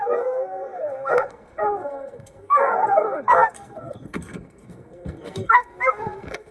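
Bear hounds barking and bawling excitedly in several bursts as they are turned loose to start a chase, with a few short knocks between the calls.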